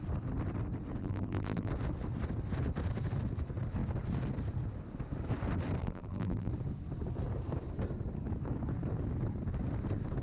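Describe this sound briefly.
Fast open tour boat running at speed through churning tidal rapids: a steady engine drone under heavy wind buffeting on the microphone and rushing white water.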